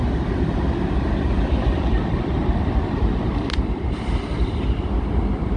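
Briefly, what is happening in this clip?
Diesel freight locomotive running as it approaches slowly through the station, beside an electric passenger train standing at the platform.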